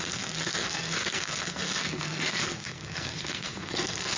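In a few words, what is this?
plastic wrap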